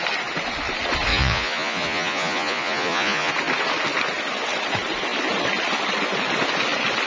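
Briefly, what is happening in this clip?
Shallow rocky stream rushing over stones and small rapids, a steady rush of water.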